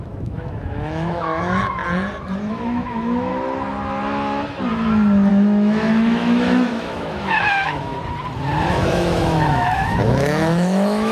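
Honda Civic hatchback's four-cylinder engine revving hard, its pitch climbing and dropping again and again as the car is thrown through tight turns, with tyres squealing and skidding on asphalt at times.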